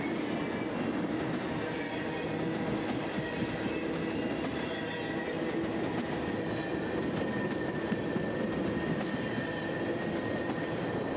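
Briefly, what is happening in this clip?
Freight train of tank cars passing close by at speed: a loud, steady rolling rumble of steel wheels on rail. Wheel knocks come thick and fast, and faint thin steady tones run through it.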